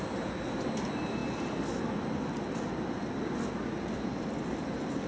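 Steady rumble of a railway station's train shed with trains standing at the platforms, with a few faint clicks scattered through it.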